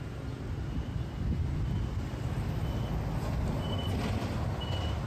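Street traffic with the low rumble of a heavy vehicle's engine, and a short high beep repeating about once a second.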